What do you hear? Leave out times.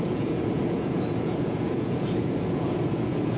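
Steady, unbroken roar of airflow and engine noise heard inside the cabin of a Boeing 787-8 Dreamliner in flight, from a window seat over the wing.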